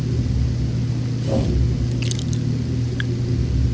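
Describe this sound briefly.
Steady low hum.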